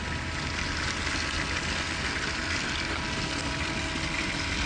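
Battery-powered toy trains running around plastic track: a steady whir of small electric motors with a few light clicks.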